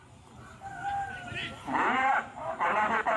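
A rooster crowing, a thin held call lasting about a second, in a lull in the loudspeaker commentary. A man's voice over the loudspeaker follows in the second half.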